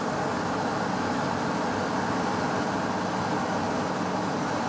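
1000B wire bunching machine running at speed, twisting wire and winding it onto its take-up bobbin: a loud, steady mechanical whir with a constant low hum underneath.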